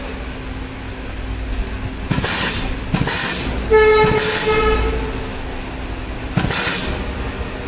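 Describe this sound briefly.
Pneumatic wire-stripping and terminal-crimping machine cycling: about ten short, sudden hisses of air, mostly in pairs, two of them with a whistling tone, over a steady low hum.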